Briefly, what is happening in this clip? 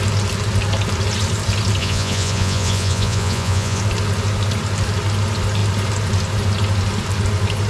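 Food frying in hot oil, a steady sizzle: diced onion sautéing in a wok to soften it until translucent, and eggplant slices frying in a pan of oil beside it. A steady low hum runs underneath.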